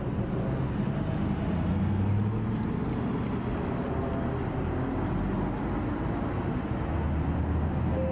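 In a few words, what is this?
van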